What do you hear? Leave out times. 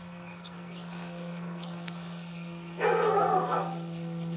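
Dog barking.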